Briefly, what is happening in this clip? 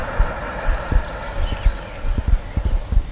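A woman's long, slow exhale through the mouth.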